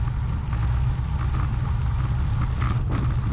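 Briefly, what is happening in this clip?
Steady low wind roar over the microphone while riding a bicycle at speed, with road noise underneath and a few faint clicks.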